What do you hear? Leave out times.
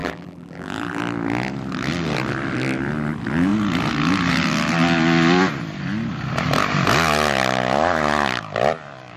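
Yamaha YZ450F single-cylinder four-stroke motocross bike engine revving hard through its gears as it is ridden round the track. Its pitch climbs and falls again and again, with short drops where the throttle is shut.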